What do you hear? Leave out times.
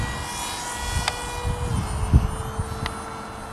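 Electric motor and propeller of an RC foam parkjet model of the Boeing ALCM winding up for a hand launch.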